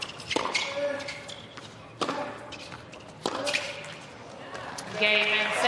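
Tennis rally: a ball struck back and forth with rackets, four or five sharp hits a second or so apart. Crowd applause rises near the end as the point is won.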